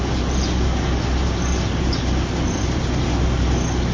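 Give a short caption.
Diesel locomotive's engine running steadily, heard from inside the cab.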